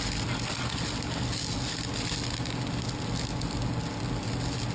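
Plastic packaging and small accessory bags crinkling and clicking as they are handled, with a sharp click right at the start and another under a second in, then lighter rustling. A steady low hum runs underneath.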